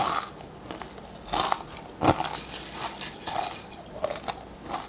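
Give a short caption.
Crisp tortilla chips (nachos) being bitten and chewed close to the microphone: crunches and small crackles throughout.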